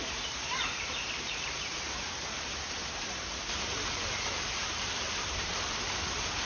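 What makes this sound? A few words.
ambient noise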